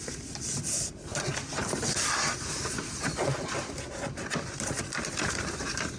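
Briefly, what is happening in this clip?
Sheets of paper rustling and crinkling as they are moved, unfolded and handled on a desk, with many light taps and knocks.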